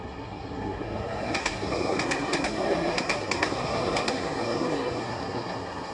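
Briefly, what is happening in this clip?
Kobe Electric Railway 1000-series electric train passing.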